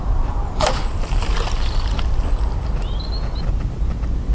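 A single shot from a Weihrauch HW97K spring-piston air rifle a little under a second in, one sharp crack. A short bird chirp follows about two seconds later.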